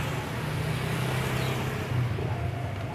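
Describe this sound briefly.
Steady low rumble of running motor vehicles.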